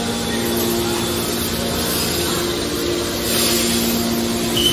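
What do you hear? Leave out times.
Steady machinery noise from a hydraulic metal baler's power unit.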